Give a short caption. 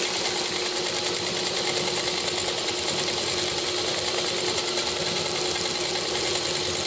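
Professional Freehander quilting machine stitching a decorative leaf pattern, running at a steady, even speed.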